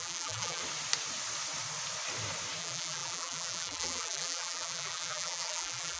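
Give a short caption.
Potato slices deep-frying in hot oil: a steady sizzle of bubbling oil, with a few brief clicks. The bubbling means the slices are still giving off moisture and are not yet crisp.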